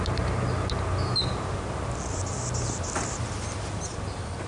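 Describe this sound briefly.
Insects trilling high in patches, over a low steady hum.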